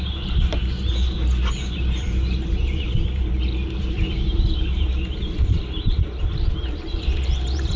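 Many small birds chirping and calling over a steady low rumble, with a few soft low thumps about five and a half seconds in.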